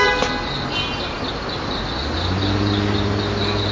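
A brief, steady, high-pitched toot at the very start, then the low, steady hum of an engine that comes in about two seconds in and grows a little louder.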